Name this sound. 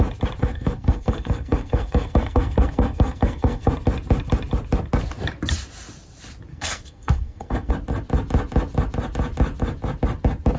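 pencil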